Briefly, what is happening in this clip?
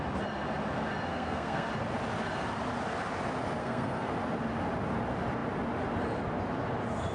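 New Jersey Transit commuter train of MultiLevel double-deck coaches rolling into the station past the platform.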